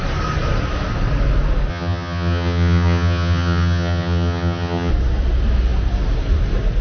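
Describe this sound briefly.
Street traffic on a narrow town street: cars passing with a steady low rumble, under the chatter of passers-by.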